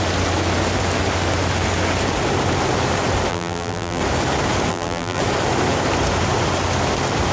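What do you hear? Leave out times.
Heavy rain pouring down on the lake and on the boat's canvas bimini top, a steady hiss, with the boat's engine droning low underneath.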